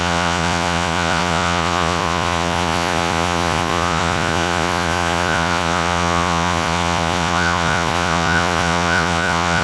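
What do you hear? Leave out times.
Police siren sounding over steady background noise: slow wails that rise and fall.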